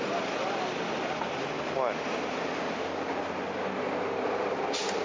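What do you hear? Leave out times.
Steady hum of city street traffic.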